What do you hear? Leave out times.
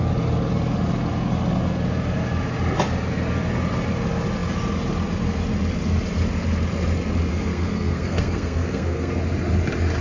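A motor vehicle's engine running steadily with a low hum, heard over general city street noise.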